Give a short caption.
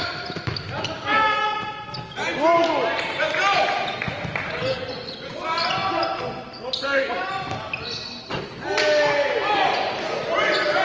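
Live basketball game sound in a gym: a ball bouncing on the hardwood amid players and spectators calling out, with the hall's echo.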